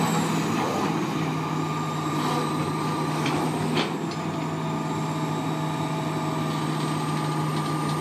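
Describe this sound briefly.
Hitachi ZX330LC hydraulic excavator's diesel engine running steadily as the machine digs and swings, with a high whine that dips in pitch several times and a few knocks from the working gear.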